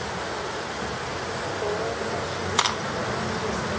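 Steady room hum with faint voices in the background, and a single sharp clink of a small hard object about two and a half seconds in.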